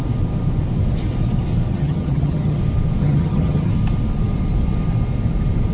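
Steady low rumble of engine and airflow noise inside the passenger cabin of an Airbus A350-900 descending on approach, with a faint steady whine above it.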